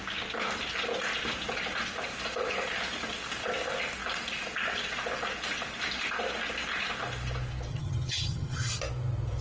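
Fish frying in hot oil, a dense sizzle full of small crackles and pops. About six and a half seconds in it cuts to a low steady hum with a few sharp clicks.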